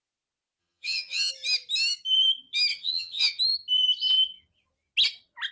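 Oriental magpie-robin (kacer) singing: a fast run of varied whistled notes, some held, beginning about half a second in, followed by two short harsh notes near the end.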